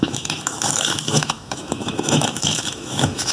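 Blue painter's tape being peeled off a drywall wall by hand: an irregular run of crackling and tearing.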